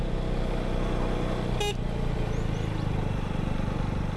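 KTM Duke 250's single-cylinder engine running steadily at a low road speed, heard from the rider's seat, with one short horn beep about two seconds in.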